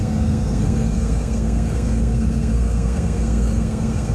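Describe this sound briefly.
Cabin noise of a Boeing 717-200 on final approach with flaps extended: a steady low rumble of airflow and the rear-mounted Rolls-Royce BR715 turbofans, with a steady hum and high engine whines that drift up and down in pitch a few times as thrust is adjusted.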